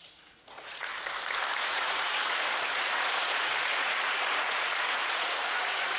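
Audience applauding, starting about half a second in and then holding steady.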